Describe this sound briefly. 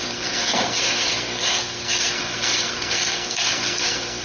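Light plastic clicks, taps and rustling as plastic powder bottles and a plastic tub are handled and orange powder coat is tipped into a tub of BBs.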